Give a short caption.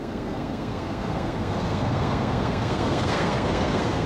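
Sea surf breaking on a beach.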